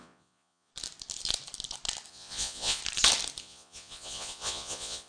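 Foil booster pack wrapper being torn open and crinkled by hand: a run of crackling starts about a second in and is loudest in the middle.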